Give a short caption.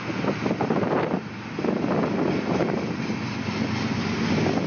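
Diesel freight train rolling past at close range, with a steady rumble of the rolling cars.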